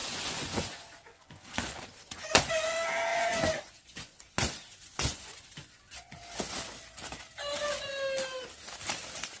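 Two drawn-out calls from a farm animal, each about a second long and steady in pitch, with scattered sharp knocks in between.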